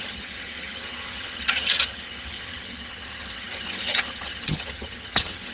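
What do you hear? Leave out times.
Camp gear being handled: scattered knocks and rustling, with a few sharp metallic clinks.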